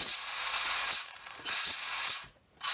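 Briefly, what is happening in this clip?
Brushless motor and geared drivetrain of a Traxxas 1/16 E-Revo spinning up in short throttle blips with the wheels off the ground, a whirring, gear-rattling rush. There are four blips.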